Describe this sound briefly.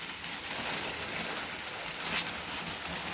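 Thin clear plastic bag crinkling and rustling as it is pulled up off a potted plant.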